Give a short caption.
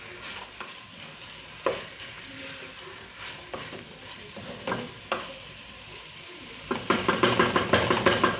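Diced chicken and vegetables sizzling in a stainless steel pot while a spoon stirs them, with scattered knocks and scrapes of the spoon against the pot.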